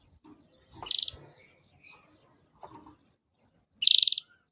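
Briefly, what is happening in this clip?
Canary chirping.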